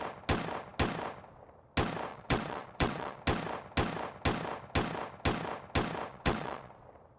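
Gunshots from a mobile shooting game, fired singly and evenly at about two a second, each with a long echoing tail. There is a short pause about one and a half seconds in, and the shots stop about six and a half seconds in as the last echo fades away.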